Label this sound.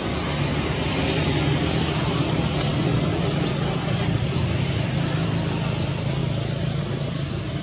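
insects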